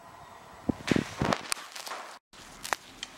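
Footsteps and handling knocks: a few irregular thuds and sharp clicks from about half a second in, broken by a brief moment of dead silence around the middle.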